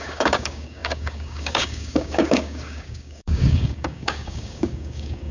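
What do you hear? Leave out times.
Scattered plastic clicks, knocks and scrapes as an e-bike battery pack is taken out, handled and its case screws are worked with a screwdriver.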